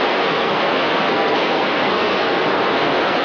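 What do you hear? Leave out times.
Loud, steady rushing hiss on a film soundtrack.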